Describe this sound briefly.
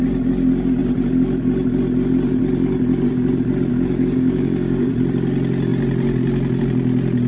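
A 1994 Suzuki GSX-R750's inline four-cylinder engine, just rebuilt with 1 mm oversize Wiseco pistons and Yoshimura Stage 2 cams, running steadily on its first start.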